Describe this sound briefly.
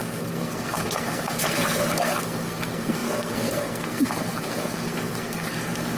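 Water from a garden hose trickling and splashing steadily into a muddy pig wallow.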